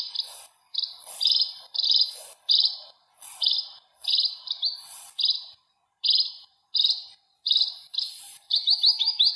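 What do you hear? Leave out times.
House sparrow chirping.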